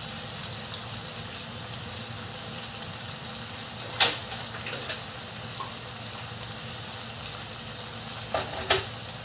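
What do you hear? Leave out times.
Black bean sauce sizzling steadily in a nonstick wok around a fried pomfret. A few sharp clicks.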